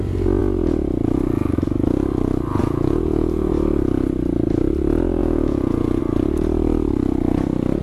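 Dirt bike engine running at low speed, heard from on the bike, with small throttle blips every second or two as it picks its way over a rough forest trail.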